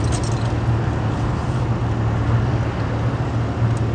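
Flatbed tow truck's engine running steadily with a low hum, heard from inside the pickup cab carried on its bed.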